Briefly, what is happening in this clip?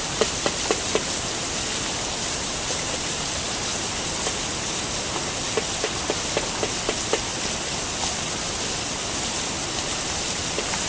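Steady hiss with a few faint clicks and taps scattered through it.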